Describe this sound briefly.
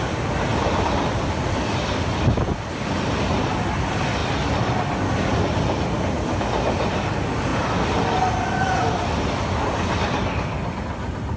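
An ICE high-speed train passing close by on a railway bridge: a steady rush of wheels on rails and coaches going by.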